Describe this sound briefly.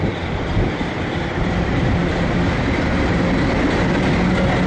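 Class 47 diesel locomotive running light engine, its Sulzer twin-bank 12-cylinder engine growing steadily louder as it approaches and draws alongside.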